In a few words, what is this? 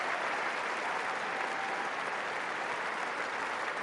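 crowd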